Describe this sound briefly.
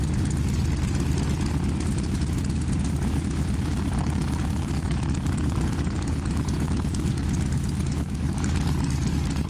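Air Tractor crop duster's engine idling steadily on the ground before take-off.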